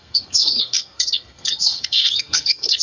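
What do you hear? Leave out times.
One-month-old male ciblek gunung, a young prinia, practising its soft twittering (ngeriwik halus) as it learns to sing: a quick, uneven run of short, high chirps.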